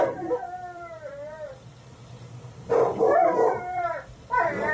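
A dog howling in drawn-out, wavering calls that rise and fall in pitch, in three spells with a short quiet gap about two seconds in.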